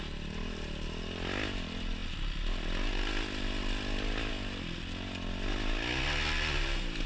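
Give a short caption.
Yamaha YFZ450 quad's single-cylinder four-stroke engine being ridden hard close to the microphone, its revs climbing and falling back again and again as it accelerates and backs off.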